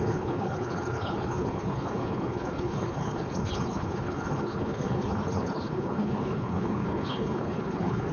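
Vossloh DE18 diesel-electric shunting locomotive idling with a steady hum. Short bird chirps come and go over it.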